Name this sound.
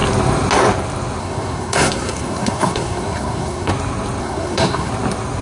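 spoon stirring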